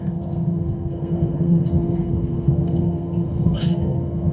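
Airbus A321 jet engines and airframe during takeoff, heard from inside the passenger cabin: a steady hum over a low rumble, with a few faint clicks.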